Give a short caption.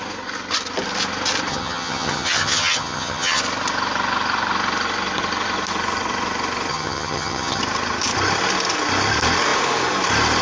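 2010 Holden Colorado's 3.0-litre four-cylinder turbo-diesel running at idle, loud and steady with the bonnet open.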